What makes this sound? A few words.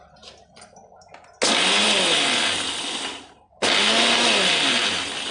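mixer grinder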